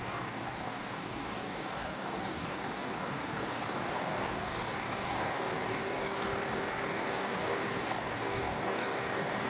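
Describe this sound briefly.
Heavy truck diesel engine running steadily at a constant speed.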